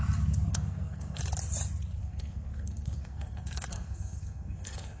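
Close-up eating sounds: a plastic drink bag and a paper wrapper crinkling at the mouth, with scattered crunching and chewing clicks and one louder crackle about one and a half seconds in, over a low steady hum.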